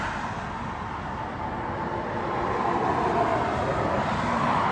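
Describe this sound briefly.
Street traffic.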